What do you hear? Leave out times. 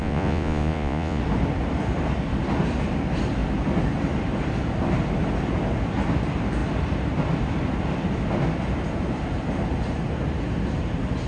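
Yokohama Municipal Subway 4000 series train running steadily, heard from inside the car: a constant low rumble of wheels on rail, with a few faint clicks here and there.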